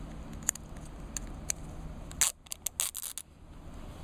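Clear plastic packaging clicking and crinkling as a pull tab is peeled and the plastic tray is handled, with a short burst of crackling about two and a half seconds in.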